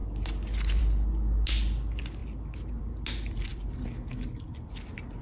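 Sharp plastic clicks as a small rocker switch is pressed and worked into its trimmed plastic housing, the loudest a little under one and a half seconds in, with low rumbling handling noise under them in the first half.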